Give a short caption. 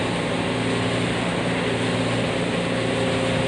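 Coal washery machinery running: a loud, steady drone of motors and pumps with a constant hum.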